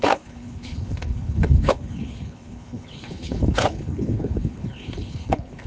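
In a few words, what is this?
impact driver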